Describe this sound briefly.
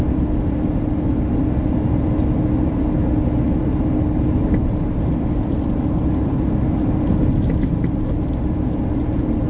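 Tractor-trailer cruising at highway speed, heard inside the cab: a steady low rumble of engine and road noise with one constant hum running through it.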